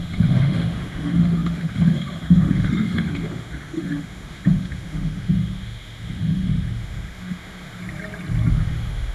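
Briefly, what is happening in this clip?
Scuba diver breathing through a regulator underwater, heard through a GoPro's waterproof housing.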